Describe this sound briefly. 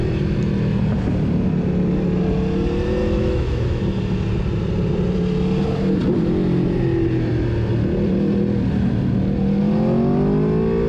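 Sport motorcycle engines revving up and easing off again and again.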